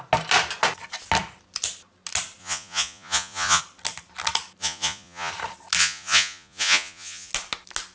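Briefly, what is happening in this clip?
Raw lobster tail shell being cracked and pried apart by hand: a long run of sharp cracks, snaps and crunches.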